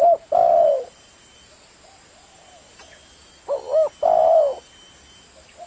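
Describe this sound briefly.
Spotted dove cooing.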